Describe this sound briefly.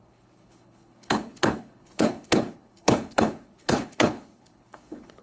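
Hammer tapping a 1.5-inch ABS pipe used as a seal driver, knocking a new fork seal down into the fork slider so it seats below the circlip groove.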